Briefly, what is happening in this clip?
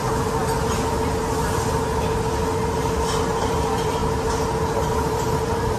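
A steady mechanical hum with a constant pitched tone, unchanging throughout. Faint light clinks of cutlery on metal plates come through now and then.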